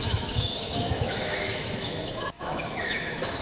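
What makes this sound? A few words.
basketball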